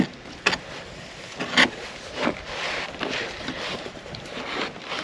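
Clicks and knocks from hand work, several sharp ones in the first couple of seconds, then a stretch of rough scraping noise, as polyurethane adhesive is applied and spread on the boat's hull planks.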